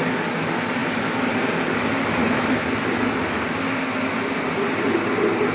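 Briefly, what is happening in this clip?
Electric marble grinding and polishing machine running steadily on marble stone: a continuous loud machine noise with a steady hum underneath.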